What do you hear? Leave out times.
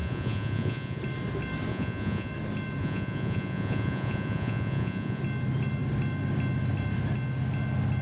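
Freight train passing close by.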